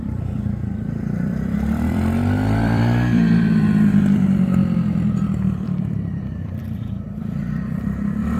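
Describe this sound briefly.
Small dirt bike engine running as it is ridden, revving up and easing off a few times.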